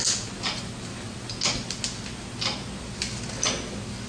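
Hands handling locs, hair clips and an interlocking tool close to the microphone: faint, irregular small clicks and light rustling, about six clicks over four seconds.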